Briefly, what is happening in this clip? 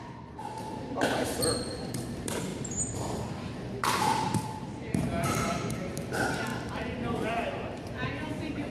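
Pickleball rally.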